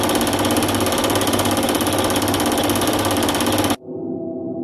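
Film projector running: a fast, even mechanical clatter that cuts off suddenly about four seconds in. A gong then begins to ring and swell.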